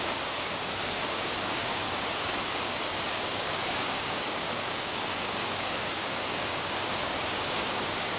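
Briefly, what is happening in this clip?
Maria Cristina Falls, a tall twin-stream waterfall at full flow: a steady, loud rush of falling water crashing into its plunge pool.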